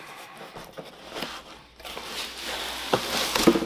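Hands opening a cardboard mailing box: the flaps scrape and rustle, with a few light knocks. In the second half there is a louder rustle of plastic bubble wrap as a wrapped package is pulled out.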